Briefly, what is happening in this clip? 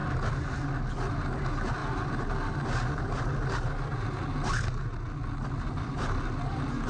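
Close-up running noise of a 3D-printed OpenRC radio-controlled car: a steady low rumble from its drivetrain and wheels on concrete, with sharp knocks several times.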